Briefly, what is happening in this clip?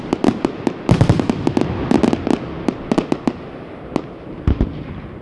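Aerial fireworks display: a single sharp bang.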